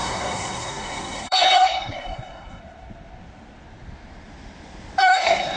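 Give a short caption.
High-speed trains passing through a station at speed, with the steady noise of running gear.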